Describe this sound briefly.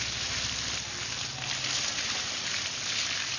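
Water from a garden hose spraying onto an elephant's wet hide and splashing onto the flooded ground, a steady hiss of spray.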